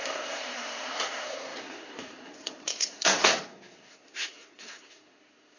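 A small motor hums steadily, then winds down with a falling pitch about two seconds in. It is followed by clicks and clatter of metal tools and parts being handled on a steel bench, loudest about three seconds in.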